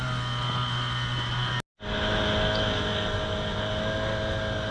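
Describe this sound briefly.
Small outboard motor pushing an inflatable boat along, running at a steady cruising speed.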